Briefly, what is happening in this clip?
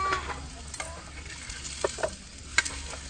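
Roti frying in ghee in a steel frying pan on a small gas stove, a faint steady sizzle.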